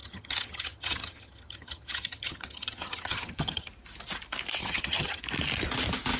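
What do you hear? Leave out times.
Foil trading-card pack torn open and crinkled by gloved hands, with cards sliding against each other.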